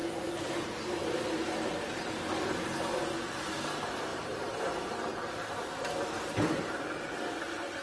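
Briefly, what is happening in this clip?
Steady hum of running machinery.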